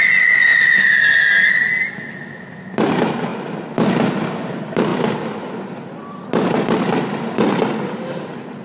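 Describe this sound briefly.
Fireworks display.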